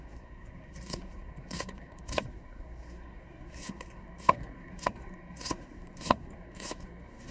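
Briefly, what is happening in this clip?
Kitchen knife cutting and scraping a red onion on a wooden log-slice board, with small knocks and rustling of onion skin. After a short near-silent pause and a brief rustling stretch.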